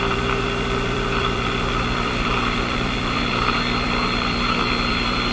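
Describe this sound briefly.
The speaker of a five-tube AA5 valve radio hisses with static over a low mains hum while its trimmer is adjusted during alignment.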